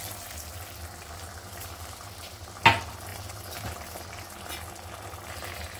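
Milk poured into a hot kadhai of grated bottle gourd, then a faint steady simmering as it heats over a high flame. A single sharp knock about two and a half seconds in.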